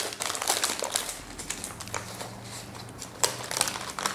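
Paper food wrapping crinkling and rustling in scattered crackles as a wrap is handled, one sharper crackle near the end, over a faint steady low hum.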